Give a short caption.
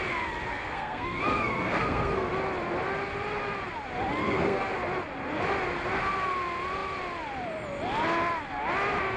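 Brushless motors and propellers of a TinyHawk II Race micro FPV drone whining in flight, recorded by the camera mounted on the drone, so very close to the motors. The pitch rises and falls continually as the throttle changes.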